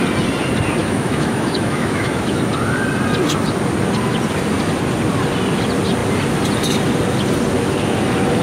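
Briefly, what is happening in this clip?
Outdoor background noise, a steady low rumble, with scattered faint bird chirps and calls throughout.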